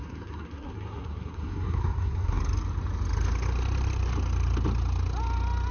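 Massey Ferguson tractor's diesel engine running steadily, getting clearly louder about one and a half seconds in, with voices faintly over it.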